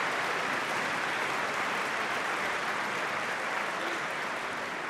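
Audience applauding: steady clapping from a large crowd, easing off slightly near the end.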